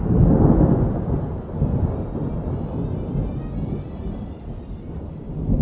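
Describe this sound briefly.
Loud, deep rumbling noise that swells and fades in waves.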